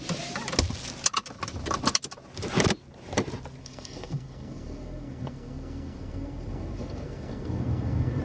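Car seatbelts being pulled across and buckled: a quick run of clicks, knocks and rustles over the first three seconds. Then the car's engine and road noise set in as a steady low rumble that slowly grows as the car drives off.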